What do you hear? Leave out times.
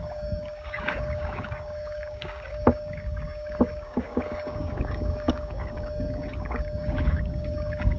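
Legs and hands wading through thick, watery mud: irregular sloshing, sucking and splashing with frequent short slaps. A faint steady hum runs underneath.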